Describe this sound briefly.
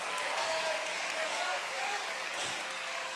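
Church congregation applauding, with a few voices calling out, the sound gradually dying down.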